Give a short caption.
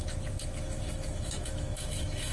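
A cat eating from a metal bowl: faint, irregular crunches and small clicks, over a low steady background hum.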